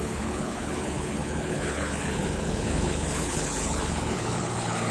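Street traffic: a car and a motorcycle driving along the road, engines running, with a steady level throughout.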